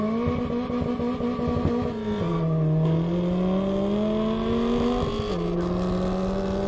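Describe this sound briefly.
Turbocharged Honda Prelude four-cylinder engine, heard from inside the cabin. It idles with a low rumble.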